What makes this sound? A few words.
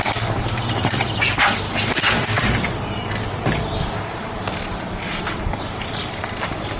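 knocks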